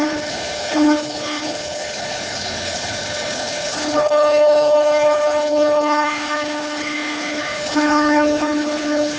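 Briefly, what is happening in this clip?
CNC wood router's spindle whining at one steady pitch while its bit carves a relief pattern into a wooden panel.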